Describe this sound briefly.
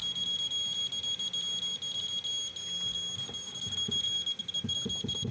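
Piezo buzzer of a homemade seismograph sounding one steady, high-pitched alarm tone, set off as its vibration sensor detects the board being shaken.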